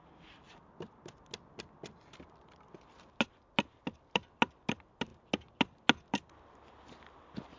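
Hammer driving a nail into wood: a few light taps to set it, then a quick run of about a dozen harder blows, roughly three a second, and a couple more light taps near the end.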